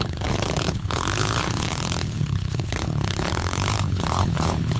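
Small pit-bike engines running and revving as they ride through tall grass, with an uneven, crackly rough noise over them.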